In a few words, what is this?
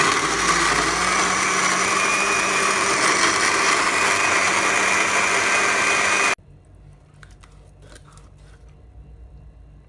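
food processor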